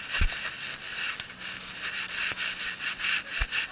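A dog panting in quick, even breaths right at a camera strapped to its body, with two heavy knocks as the camera bumps, the loudest about half a second in and a second near the end.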